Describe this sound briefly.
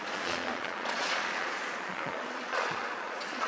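Ice hockey in play: skate blades scraping across the ice, with sticks clacking and a few sharp thuds against the boards.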